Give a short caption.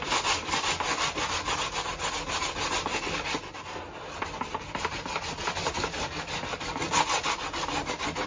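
Sandpaper rubbed back and forth by hand over the corner of a wooden worktop in fast, steady strokes, rounding it into a curved edge.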